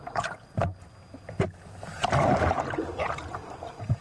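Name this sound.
water sloshing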